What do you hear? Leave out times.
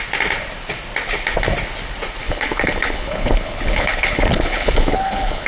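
Scattered sharp clicks and knocks, some in quick clusters.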